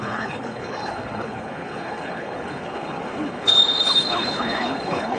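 A referee's whistle blown once, a short, steady, high blast about three and a half seconds in, as a set piece is about to be taken. Around it, faint shouts of players carry across an empty stadium with no crowd noise.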